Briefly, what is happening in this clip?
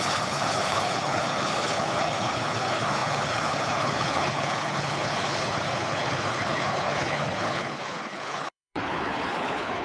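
Jet airliner engines running, a steady loud rush with a few held whining tones.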